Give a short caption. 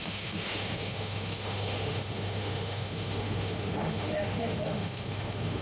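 Garlic and black pepper sizzling in hot oil in a metal wok.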